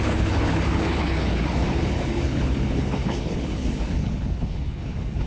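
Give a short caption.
Siemens Desiro class MQ diesel railcar passing close by: a steady low drone from its diesel engines, with wheels clattering on the rails.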